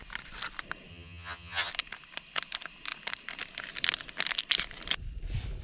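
Foil milk sachet crinkling and tearing as it is opened, a dense run of sharp crackles. They stop abruptly about five seconds in, giving way to a low rumble.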